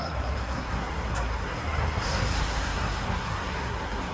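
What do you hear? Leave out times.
Steady low outdoor rumble.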